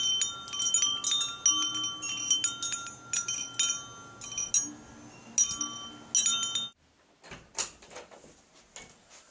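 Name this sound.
wind chime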